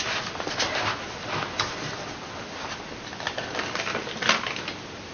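Paper rustling and scraping as hands rub a scrap sheet pressed onto wet acrylic paint on a journal page, then peel it off to lift some of the paint. It comes as a handful of short, soft rustles, the strongest a little after halfway.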